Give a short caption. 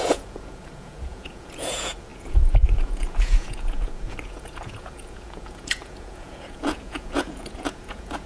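Close-miked wet chewing and lip smacking of chewy rice cakes and melted cheese.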